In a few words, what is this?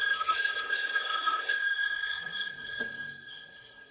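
telephone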